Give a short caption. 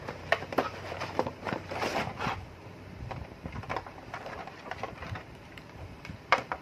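Cardboard headphone box and its packaging being handled and opened.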